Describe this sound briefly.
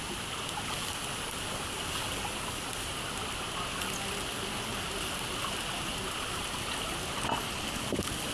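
Wood fire crackling and fat sizzling under a seasoned duck roasting on a spit: a steady patter with scattered sharp pops.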